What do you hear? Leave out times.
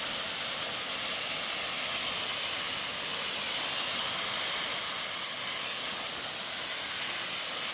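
Small waterfall rushing steadily as a thin column of water drops down a rock face.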